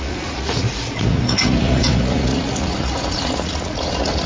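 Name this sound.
water pouring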